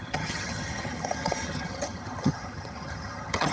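Skateboard rolling in a concrete bowl, with a few sharp clacks of the board striking the concrete; the loudest clack comes near the end.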